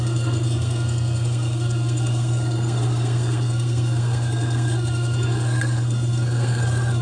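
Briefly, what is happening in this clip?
Drill press motor running steadily while the bit drills the pin hole through a knife's steel tang, with a faint intermittent whine of the cut.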